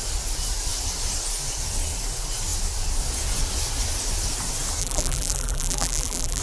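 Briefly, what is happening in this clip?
Steady high hiss of massed chittering from a large colony of bats streaming out of a cave mouth, with a low rumble underneath.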